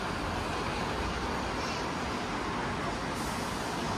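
Hong Kong double-decker tram running along the street, heard from the upper deck with the windows open: a steady low rumble mixed with road traffic noise.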